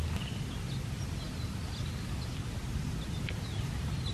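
Outdoor ambience: a steady low wind rumble on the microphone, with a few faint, short bird chirps scattered through.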